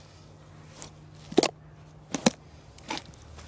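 A few short sharp clicks and knocks from a small plastic ladybug tub and its lid being handled, over a low steady hum.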